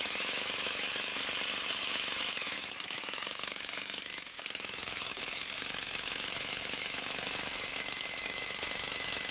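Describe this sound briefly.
Milwaukee M18 Fuel cordless rotary hammer in chisel mode, hammering continuously into a thick, hard old concrete foundation reinforced with steel mesh, breaking it out.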